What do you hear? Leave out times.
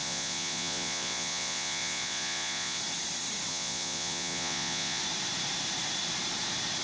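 Sawmill saw running steadily, cutting wood: a loud, even, high rushing noise.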